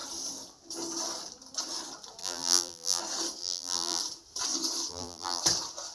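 Hand-milking a cow into a steel pail: the milk squirts into the pail in a steady rhythm, about two hissing squirts a second. There is a sharp knock near the end.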